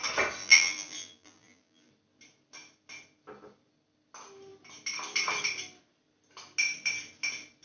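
Cutlery and dishes clattering and clinking as they are handled, in three bursts of rapid clicks with scattered single ticks between; the first burst, near the start, is the loudest.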